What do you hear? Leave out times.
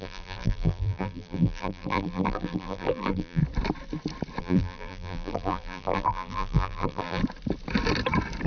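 Muffled underwater water noise picked up by an action camera while free-diving.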